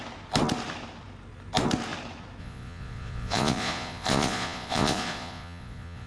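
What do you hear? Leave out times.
Glock 45 9mm pistol firing slow, aimed single shots.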